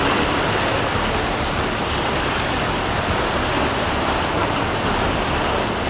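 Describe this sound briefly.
Steady wind on the microphone over the wash of waves in a choppy sea.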